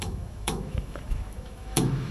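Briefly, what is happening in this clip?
Fingers tapping on an interactive smart board's touchscreen while working its menus: a handful of sharp taps at irregular intervals, over a low steady hum.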